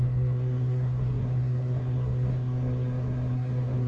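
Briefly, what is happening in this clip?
Steady cabin drone of a Beechcraft King Air F90's twin turboprop engines and propellers in flight, a deep hum with fainter steady tones above it, the engines held at maximum rotation as they are throughout the flight.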